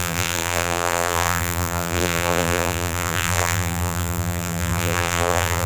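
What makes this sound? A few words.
wind and water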